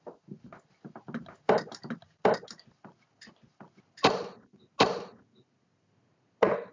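Darts striking a bristle dartboard: three sharp thuds in the second half, the first two less than a second apart, after a run of lighter clicks and knocks.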